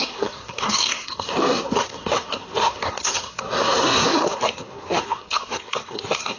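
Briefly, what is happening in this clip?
Close-miked chewing of braised pork belly and rice: a dense run of wet mouth clicks and lip smacks, with a few longer sucking smears.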